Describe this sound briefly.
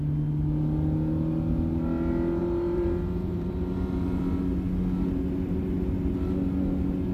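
Honda Prelude's G23 inline-four engine heard from inside the cabin, pulling through mountain bends.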